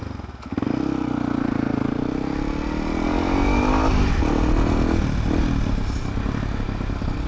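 Yamaha WR155R's single-cylinder engine picking up sharply about a second in, its pitch rising and falling through the middle, then running steadily under light throttle.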